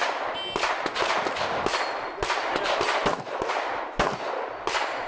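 A string of pistol shots, about a dozen sharp cracks spaced irregularly about half a second apart, with a short echo after each.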